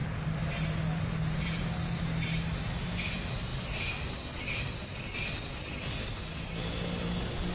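An insect calling outdoors in a series of short, high-pitched chirps, roughly one a second, growing louder and then stopping about six and a half seconds in. A steady low hum runs underneath.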